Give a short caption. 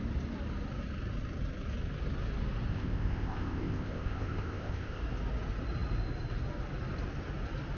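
Steady outdoor urban ambience: a continuous low rumble of road traffic with faint voices of people around.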